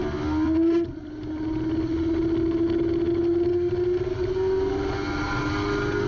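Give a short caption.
Kawasaki ZX-6R 636's inline-four engine pulling hard under acceleration, its pitch climbing steadily with a few quick drops at gear changes.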